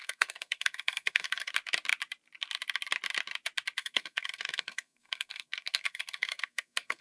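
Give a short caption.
Fast typing on a mechanical keyboard with Gazzew U4T 65g tactile switches, MT3-profile PBT keycaps, an FR4 plate and an aluminium case: a dense run of keystroke clacks with a few short pauses.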